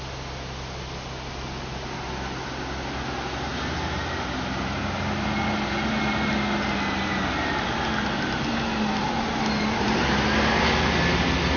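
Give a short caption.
Class 66 diesel locomotive's EMD 12-cylinder two-stroke engine running and pulling away slowly.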